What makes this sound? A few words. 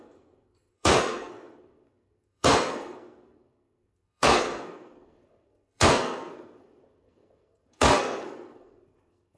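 pistol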